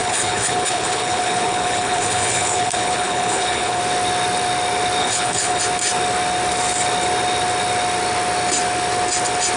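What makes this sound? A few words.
scraping tool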